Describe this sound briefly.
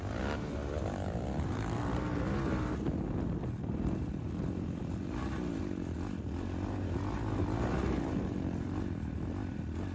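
Motocross dirt bike engine running hard through a practice lap, heard close up from a camera mounted on the bike or rider, its pitch rising and falling as the throttle is worked.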